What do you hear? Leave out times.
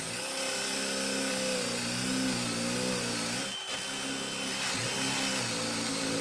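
DeWalt DCD996 brushless hammer drill in drill mode at its top speed, boring a large spade bit into a wooden post: a loud, steady motor whine that sags in pitch several times as the bit loads up.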